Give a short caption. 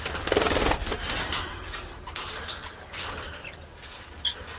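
Pet budgerigars chirping and chattering in short clicks and squeaks.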